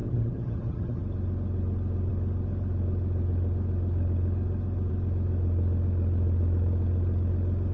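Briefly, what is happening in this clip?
2007 Ford Taurus's pushrod V6 idling steadily at the tailpipes, just after restarting from a Seafoam intake soak, while it clears the cleaner and loosened carbon.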